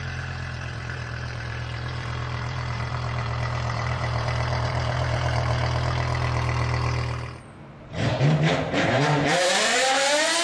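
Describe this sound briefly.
BMW M5 E60's 5.0-litre S85 V10 at the exhaust.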